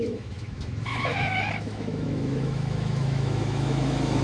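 A pigeon cooing briefly at the start, then a motor vehicle engine running close by: a low, steady drone that grows louder from about a second in.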